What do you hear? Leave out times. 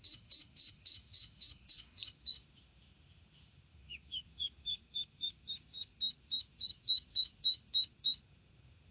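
Ducklings peeping.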